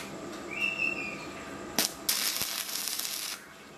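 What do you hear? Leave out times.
Electric arc welding a bicycle crank arm onto a steel chainring.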